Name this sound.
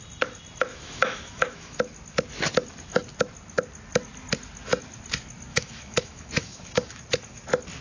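grinding stone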